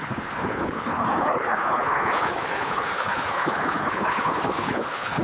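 Jet engines of a wide-body airliner on short final just above the runway, a steady rushing noise that swells in the middle, with wind buffeting the microphone.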